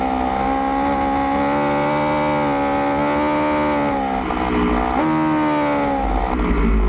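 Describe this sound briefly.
2016 Aprilia Tuono V4 1100 Factory's V4 engine, breathing through a baffled Austin Racing GP1R aftermarket exhaust, revving hard and dropping back over and over as the rider accelerates, shifts and brakes.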